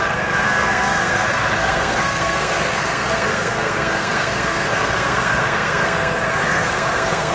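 A racing jet boat's engine idling steadily, with no revving.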